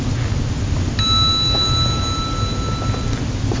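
Elevator arrival chime: a single bell-like tone that starts about a second in and holds for about two seconds before stopping. It sounds over a steady low hum.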